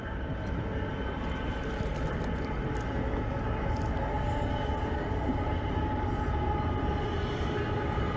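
Boat motor running steadily: a constant low drone with a thin whine over it.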